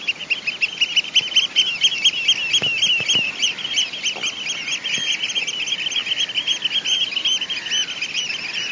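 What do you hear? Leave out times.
Tideland ambience: a dense chorus of many birds calling in quick, overlapping bursts.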